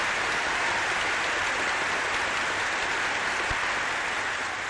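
A large crowd of legislators applauding steadily in a packed chamber, heard in a 1941 broadcast recording with a faint steady low hum underneath.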